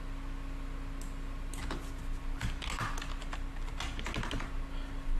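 Computer keyboard typing and mouse clicks: scattered, irregular keystrokes, busiest in the middle, over a faint steady electrical hum.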